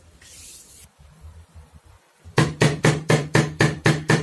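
A quick, even run of about nine light knocks on wood, about five a second, like fingertips tapping on an MDF board.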